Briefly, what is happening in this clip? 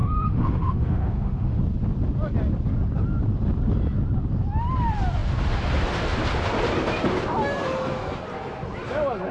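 Steel Eel Morgan hypercoaster train rolling along the track with wind buffeting the microphone and a low rumble, and a few short rider calls.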